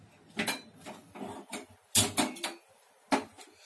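Sharp metallic clicks and knocks as a steel pot and a gas stove's burner knob are handled, about half a dozen separate strikes with quiet gaps between.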